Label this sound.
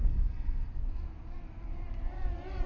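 drone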